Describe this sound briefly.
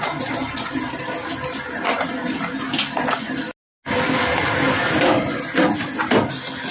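Plastic kitchenware being handled on a countertop: a few light clicks and knocks as a plastic divider and container are set in place, and a plastic cutting board slides on the counter, over a steady background hiss.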